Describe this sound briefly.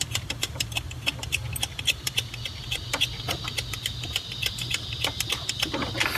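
Rapid, irregular scraping clicks from hand-cleaning old gunk and deposits off an engine's thermostat housing mounting surface, over a low steady hum.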